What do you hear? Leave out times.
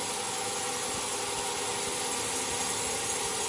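Sawmill band saw cutting lengthwise through a coconut log, the blade and its drive running with a steady, even noise and a few held tones.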